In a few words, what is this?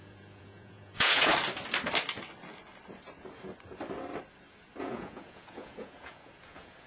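mercury lamp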